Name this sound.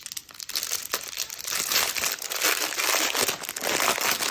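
paper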